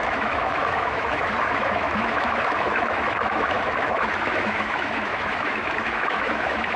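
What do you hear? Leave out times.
Shallow rocky stream running steadily, water splashing and gurgling over and between boulders in small cascades.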